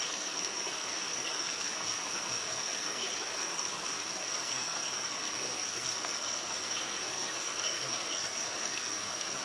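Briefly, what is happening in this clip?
Steady insect chorus: an unbroken high, even trill from crickets or similar insects, over a constant rushing hiss like running water.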